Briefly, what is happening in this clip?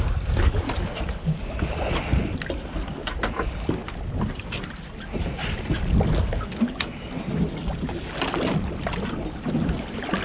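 Wind buffeting the microphone aboard a boat at sea, with scattered knocks and clatters throughout.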